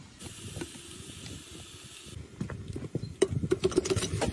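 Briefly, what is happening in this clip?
Clinks and knocks of metal cookware as an Afghan cauldron pressure cooker, its lid and the dishes are handled, with several short spells of hissing.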